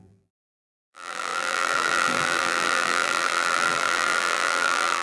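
Handheld hair dryer running: a steady rush of air with a high whine in it. It switches on suddenly about half a second in and cuts off near the end.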